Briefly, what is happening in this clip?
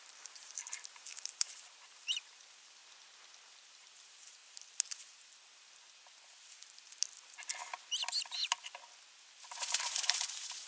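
Scattered clicks, taps and rustles from an osprey nest of sticks.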